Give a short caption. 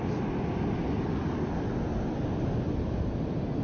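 Heavy ocean surf breaking: a loud, steady roar.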